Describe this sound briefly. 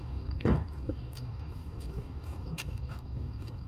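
A stick poking and scraping into clumpy, damp soil in a styrofoam box, making scattered small clicks and crunches.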